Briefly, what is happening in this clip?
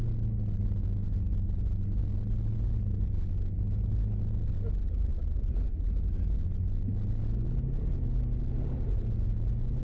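Subaru Forester 2.0XT's turbocharged 2.0-litre flat-four engine heard from inside the cabin while driving on a snowy road. Its note rises and falls with the throttle over a steady low rumble of road noise.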